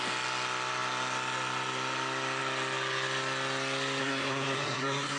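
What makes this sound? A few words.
fire pump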